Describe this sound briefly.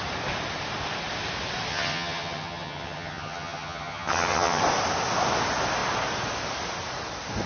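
Big surf breaking heavily close to shore and washing up the beach, with wind buffeting the microphone.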